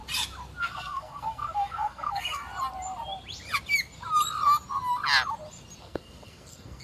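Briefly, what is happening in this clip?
Australian magpies calling at close range.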